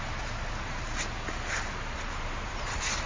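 Outdoor background noise: a steady low rumble with a few faint, brief rustles.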